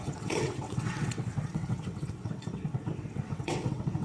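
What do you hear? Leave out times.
A utensil knocking and scraping against a metal cooking pot while a whole chicken is placed and turned in boiling curry gravy, with the liquid sloshing. About ten separate sharp knocks, spread irregularly.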